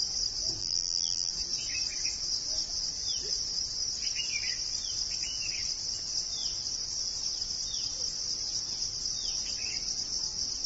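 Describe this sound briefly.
Steady, high-pitched chorus of insects, with short falling bird chirps now and then over it.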